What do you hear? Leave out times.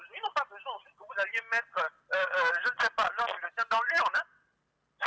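A caller's voice over a telephone line: speech in short phrases with brief pauses, sounding thin and narrow, with no bass.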